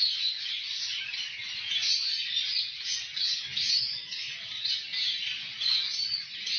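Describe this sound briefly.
Many small cage birds chirping and chattering at once, a dense, unbroken wash of overlapping high-pitched calls.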